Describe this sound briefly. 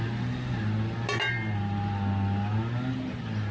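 An engine runs steadily nearby, its pitch drifting slightly up and down.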